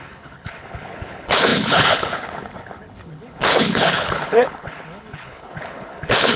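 Three gunshots on a shooting-competition stage, about two to three seconds apart, each trailing off in a short echo.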